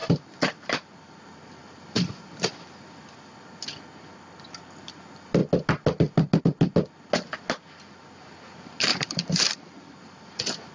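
Ranger Archival ink pad dabbed quickly against a rubber stamp to ink it: two runs of rapid taps, about six a second, then a few separate louder knocks near the end.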